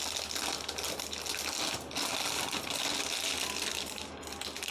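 Thin plastic bag full of batter crinkling and rustling in irregular crackles as it is lifted out of a steel bowl and its top is gathered by hand. The crackling is loudest a little over two seconds in.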